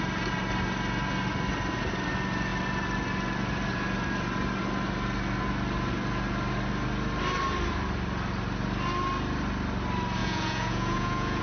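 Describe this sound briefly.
Scag Cheetah zero-turn mower's 34-horsepower engine running steadily under way.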